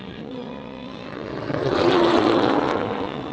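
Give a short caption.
V8 Supercars race cars driving past on the circuit, each engine note falling in pitch as the car goes by.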